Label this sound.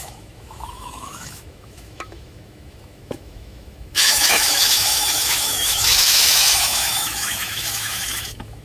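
hose water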